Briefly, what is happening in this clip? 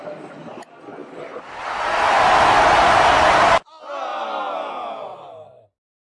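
Bowling alley background noise with a few faint clicks.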